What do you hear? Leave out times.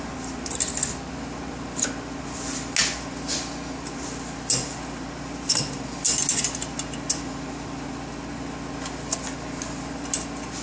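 Scattered light metal clicks and clinks as a chamber reamer is set into a rifle barrel's bore.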